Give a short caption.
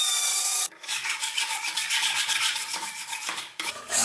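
Bench band saw cutting a handle scale.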